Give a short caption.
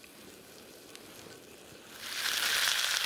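Thick-cut bacon sizzling in a cast iron skillet.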